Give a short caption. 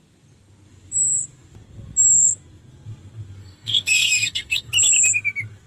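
Orange-headed thrush singing.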